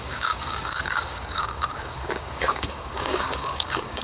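Close-up chewing of Takis rolled tortilla chips: two sharp crunches in the first second, then quieter, scattered crunching as they are chewed.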